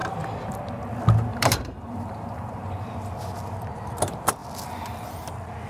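A slide-out storage tray with a portable fridge on it pushed back into an RV basement bay, closing with a thump and a sharp click about one and a half seconds in. Two lighter latch clicks follow as a compartment door is unlatched, over a steady low hum.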